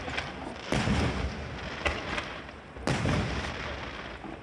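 Aerial firework shells bursting in quick succession: four booms about a second apart, each trailing off in a long echo.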